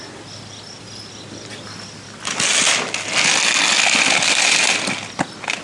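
Rustling, crinkling noise lasting about two and a half seconds, starting about two seconds in, with a single sharp click near the end.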